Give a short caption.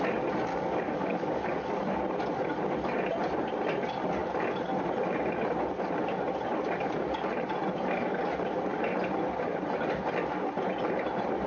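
Homemade coal-boiler feeder running, a steady mechanical grinding with a dense clatter of lumps of coarse coal being moved along.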